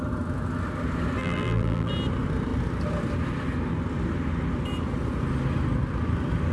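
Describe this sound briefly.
Steady low drone of a river passenger launch's diesel engines under way, over rushing water. A few brief, faint high tones come through now and then.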